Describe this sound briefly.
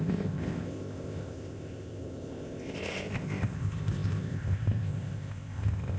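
Harley-Davidson Dyna Street Bob's V-twin engine revving up and down as the studded-tyre bike spins donuts on lake ice.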